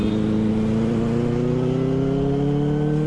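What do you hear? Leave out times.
Benelli TNT 600i's inline-four engine running under way.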